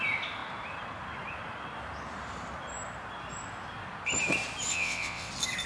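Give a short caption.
Small songbirds chirping in woodland.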